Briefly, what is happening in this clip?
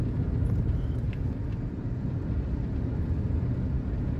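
Steady low rumble of a vehicle's engine and road noise as it drives along.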